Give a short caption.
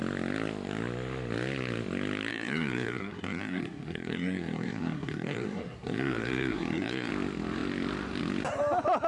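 Dirt bike engine revving hard under load, its pitch repeatedly climbing and falling away as the rider fights up a muddy slope.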